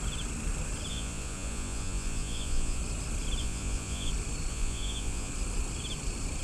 Insects, traffic sound, Binaural recordings, Sony PCM D100+ Soundman OKM II